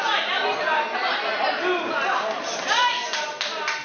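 Ringside voices of spectators calling out and chattering, with a few short sharp smacks near the end.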